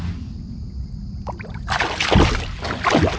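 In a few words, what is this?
fish splashing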